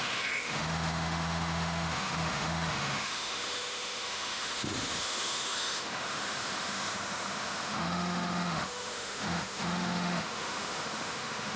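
Vacuum cleaner running with a steady whine, its suction driving a Lego vacuum engine (shared-crank-valve inline four) whose cylinders buzz in spells that come and go. A single sharp click about four and a half seconds in.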